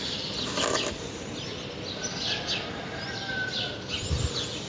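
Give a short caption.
Small birds chirping outdoors, many short high notes repeated throughout, over a faint steady background hum.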